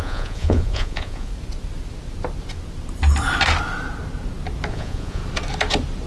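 Irregular light clicks and knocks of a small Ryobi chainsaw's plastic housing and handle parts being handled and pushed together, with tool taps. A louder cluster of knocks with a short scrape comes about three and a half seconds in, and several sharp clicks near the end.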